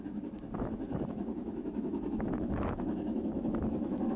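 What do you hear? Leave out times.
Distant LMS Jubilee class three-cylinder 4-6-0 steam locomotive working a train, a low steady exhaust sound that grows louder as it approaches, under wind noise and scattered sharp taps.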